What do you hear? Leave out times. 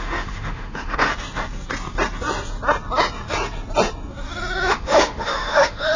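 A tame red fox gives repeated short, high whining squeaks, the excited calls of a fox being petted.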